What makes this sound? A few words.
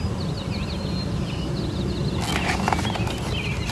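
book page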